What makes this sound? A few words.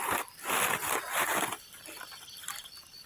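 leaves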